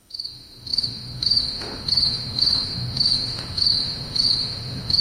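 A cricket chirping faintly: a high chirp repeated steadily, a little under twice a second.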